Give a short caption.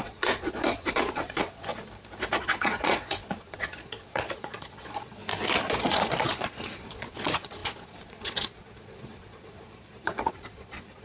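Irregular clicks, taps and short rustles of hands handling small plastic toy parts and packaging.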